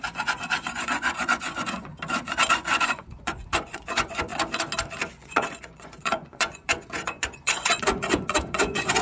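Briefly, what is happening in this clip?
QEP 6-inch steel flat margin trowel scraping dried, caked-on grass and dirt off the underside of a mower deck: a rough rasping in repeated strokes, with a few brief pauses between them.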